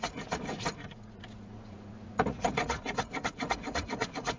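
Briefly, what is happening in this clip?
Hand saw cutting through an old wooden board in rapid, steady strokes.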